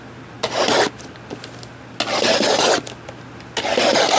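Card box packaging being torn open and handled, in three short rustling, scraping bursts.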